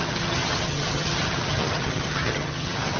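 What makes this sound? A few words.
rain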